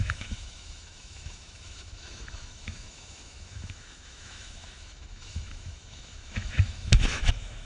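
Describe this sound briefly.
Skis sliding and scraping over packed snow, with wind rushing on the microphone.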